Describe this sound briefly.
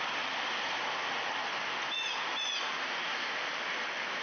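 Steady hiss of rain falling on a flooded road.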